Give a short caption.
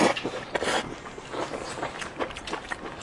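Eating sounds from a spicy braised sheep's head: wet sucking and slurping of meat and sauce off the head, with smacking and chewing in irregular bursts.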